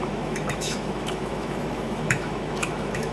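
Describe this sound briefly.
A metal fork clicking and scraping against a ceramic plate in a handful of short, scattered clinks.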